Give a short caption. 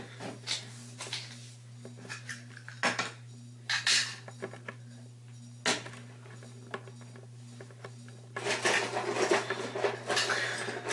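Small plastic toy pieces clacking and knocking on a tabletop as they are set down and moved around by hand, with a few longer stretches of handling and rustling. A steady low hum runs underneath.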